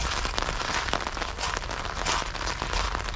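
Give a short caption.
Steady rain falling on hard surfaces: an even hiss thick with small drop ticks.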